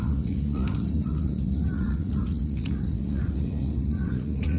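Crickets trilling steadily in a high, finely pulsing tone, with a fainter lower chirp repeating through it and a few soft clicks.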